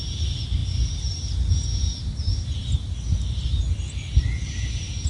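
Insects chirring steadily in a high band that pauses briefly now and then, over a low, uneven rumble, with a few faint bird chirps.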